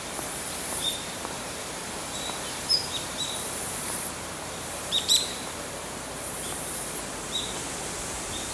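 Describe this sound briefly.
Small birds chirping on and off over a steady background hiss of outdoor ambience.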